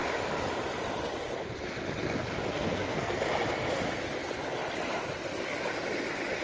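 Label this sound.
ocean waves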